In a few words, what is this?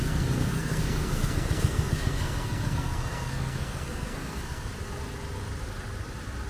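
vehicle engine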